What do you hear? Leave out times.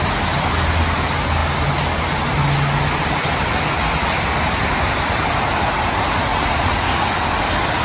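Steady hum of road traffic.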